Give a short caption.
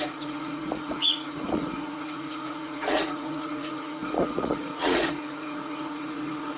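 JUKI industrial sewing machine's motor humming steadily while idle.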